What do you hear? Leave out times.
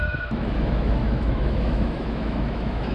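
Wind buffeting the microphone outdoors.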